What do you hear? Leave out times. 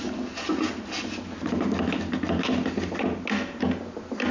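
Gloved hand rubbing back and forth over the edge of an oak-veneered dresser.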